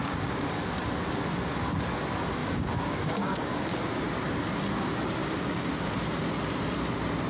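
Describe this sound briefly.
Steady fan-like mechanical hum, with scattered sharp clicks and taps from hands handling the fabric and parts at an industrial sewing machine.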